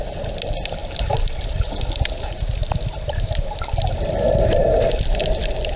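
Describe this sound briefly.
Water heard underwater during snorkelling.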